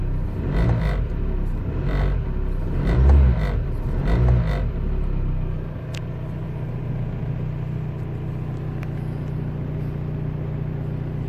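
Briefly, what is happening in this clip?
A 1998 VW New Beetle's 1.9-litre 90 hp diesel four-cylinder idling just after starting, heard from inside the cabin.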